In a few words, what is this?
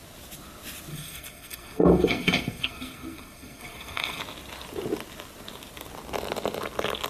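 crockery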